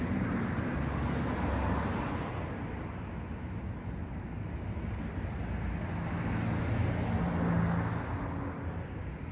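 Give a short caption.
Street traffic.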